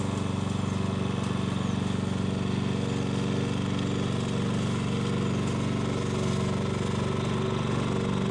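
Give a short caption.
Walk-behind petrol-engine lawn mower running steadily while being pushed over grass: a constant engine hum with small swells in loudness.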